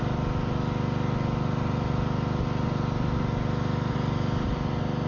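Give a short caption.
A Honda GCV190 single-cylinder engine on a gas pressure washer running steadily under load, with the hiss of the high-pressure spray.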